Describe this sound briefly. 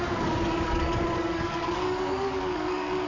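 FPV racing quadcopter's electric motors and propellers whining.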